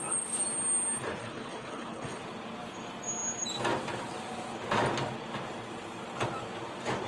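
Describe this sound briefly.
Heavy automated side-loader garbage truck running and idling at the curb.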